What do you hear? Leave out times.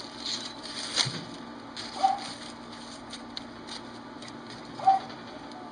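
Metal tongs turning husk-on ears of sweet corn on a grill grate: the dry, charred husks crackle and rustle, with sharp clicks of tongs against the grate.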